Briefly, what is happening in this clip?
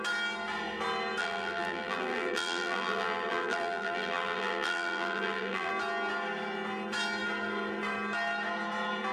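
Several church bells pealing together, with many overlapping strikes ringing on without a break. This is a festive peal for the procession leaving the church.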